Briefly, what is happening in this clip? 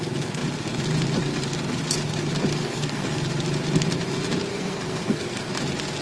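Heavy rain beating on a car's roof and windshield, heard from inside the cabin, with the windshield wipers sweeping at a regular beat.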